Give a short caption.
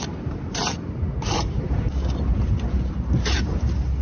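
Steel brick trowel scraping mortar along brickwork and tapping bricks down into their mortar bed: an irregular run of short scrapes and sharp knocks over a steady low rumble.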